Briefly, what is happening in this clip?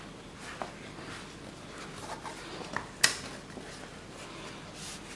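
Baking paper rustling and crinkling as it is folded and smoothed by hand and with a plastic scraper, with a few sharp taps.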